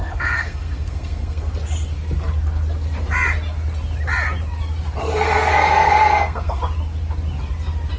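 Parrot-beak Aseel chickens clucking: a few short calls, then one longer drawn-out call of about a second just past the middle, over a steady low hum.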